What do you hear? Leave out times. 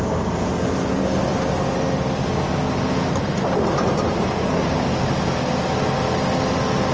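Volvo EC380D crawler excavator's diesel engine running under load, with its pitch shifting as the hydraulics work. There are two short metallic knocks.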